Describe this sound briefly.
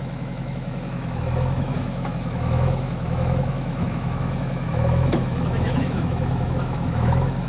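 Backhoe loader's diesel engine running as the machine moves slowly along the road, with a steady low throb that swells in several short revs.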